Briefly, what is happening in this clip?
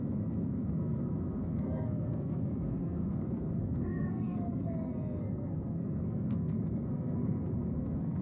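Jet airliner cabin noise during takeoff and initial climb: the engines at takeoff power make a loud, steady rumble, heard from inside the cabin.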